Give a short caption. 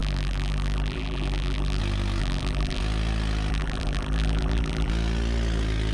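Swaraj 855 tractor's three-cylinder diesel engine running steadily under load, its pitch held nearly constant with slight wavering, while the tractor spins on its rear wheels with the front end lifted.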